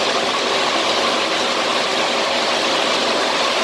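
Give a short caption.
Steady industrial hum and hiss of a FICEP automatic I-beam cutting machine.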